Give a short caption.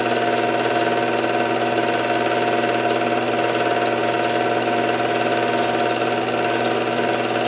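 Film projector running, a steady mechanical whir that does not change.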